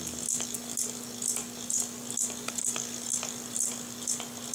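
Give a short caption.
Weasel ball toy running: its motor gives a steady hum.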